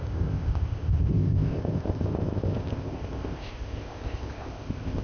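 Wind buffeting the microphone: a low, uneven rumble, gusting loudest about a second in.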